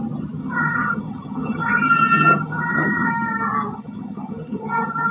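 Four faint, high-pitched, drawn-out voice notes, the longest about a second, over a low steady room hum.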